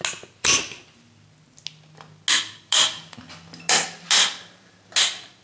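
Newly installed rocker wall light switch clicked on and off repeatedly, about eight sharp clicks in quick pairs, as the switch is tested to see that it turns the bulb on and off.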